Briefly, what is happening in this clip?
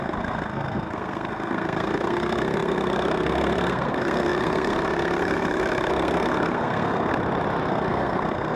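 Four-stroke underbone motorcycle engine running under way on freshly changed oil, heard over wind and road noise.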